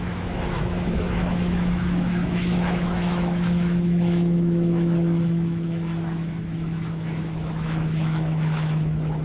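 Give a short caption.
Pilatus PC-21's PT6A turboprop and propeller at take-off power, a loud steady drone whose low hum slowly falls in pitch as it passes.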